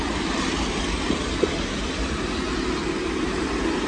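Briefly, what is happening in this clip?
City street traffic: a steady rumble of cars and motor scooters going by on the road.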